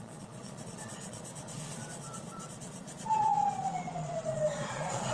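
Coloured pencil rubbing on paper. About three seconds in, a loud siren-like tone glides steadily down in pitch for about two seconds.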